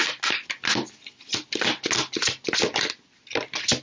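A deck of tarot cards being shuffled and handled by hand: a string of quick, crisp card flicks and slaps, about three or four a second.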